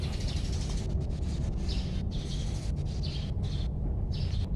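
Birds chirping, short calls about once a second, over a steady low background noise.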